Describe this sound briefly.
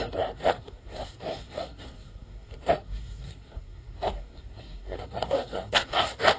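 Mechanical pencil with 2B lead scratching across sketchbook paper in many short, irregular strokes while sketching light construction lines.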